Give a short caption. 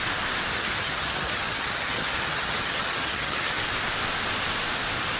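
Steady, dense rainfall.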